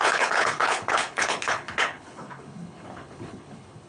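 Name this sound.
applause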